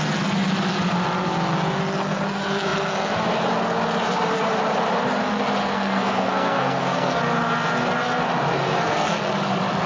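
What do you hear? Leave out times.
A field of four-cylinder mini stock race cars running at racing speed around an oval track.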